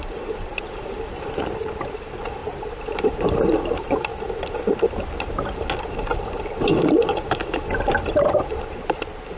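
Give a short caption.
Muffled underwater water noise through a waterproof camera.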